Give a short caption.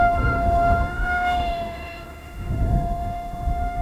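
Radio-controlled NAMC MiG-35B model jet flying overhead.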